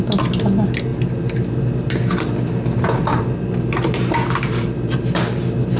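Scattered light clicks and crinkles from hands handling a small seasoning packet over a plastic mixing bowl, with a steady low hum underneath.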